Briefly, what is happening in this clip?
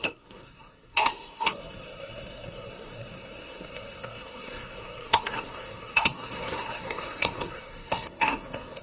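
A metal spoon stirring and scraping in a metal pot, knocking against it again and again, while food sizzles as it fries.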